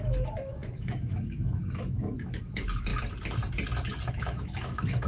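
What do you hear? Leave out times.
Water pouring in a thin stream from a clay jug into a glass bowl of flour.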